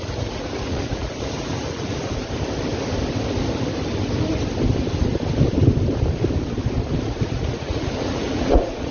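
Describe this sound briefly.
Typhoon wind and heavy rain blowing steadily through coconut palms.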